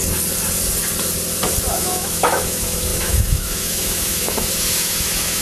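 Slices of beef tongue sizzling steadily on a hot flat-top griddle as sauce is squeezed over them from a squeeze bottle.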